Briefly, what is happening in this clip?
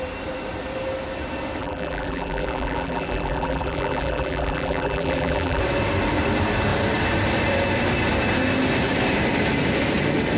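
Class 73 electro-diesel locomotive departing at the head of a Network Rail test train.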